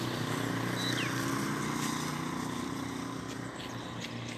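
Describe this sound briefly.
A motor vehicle passing close by and fading away.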